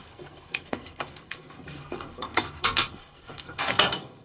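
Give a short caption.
Irregular handling noise: a gloved hand pulling at cables and pipework on a tiled wall, giving short scrapes, rustles and knocks, a few of them louder.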